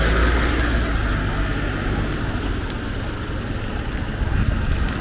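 Low rumble of a vehicle engine fading away over the first second, leaving a steady outdoor background noise.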